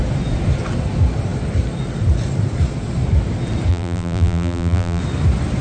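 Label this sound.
microphone handling noise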